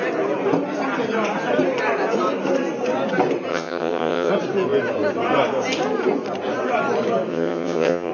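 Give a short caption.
Crowd of men talking over one another in a packed hallway, a steady din of overlapping voices.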